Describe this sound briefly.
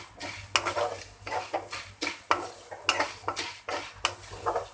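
A spatula stirring and scraping across a non-stick kadai in quick, irregular strokes, with oil sizzling. The sizzle comes from a tempering of mustard seeds, chana dal, urad dal, cumin, coriander and fenugreek seeds being roasted in the oil.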